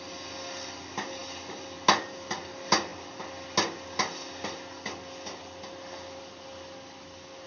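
A steady low hum with an irregular run of about ten sharp clicks and knocks between about one and six seconds in, the loudest in the first half of the run, then fading.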